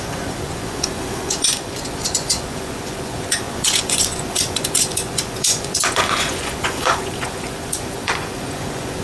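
Metal kitchen tongs clicking together and knocking against a disposable aluminium foil pan while tossing shredded pork: a run of irregular sharp clicks, densest in the middle.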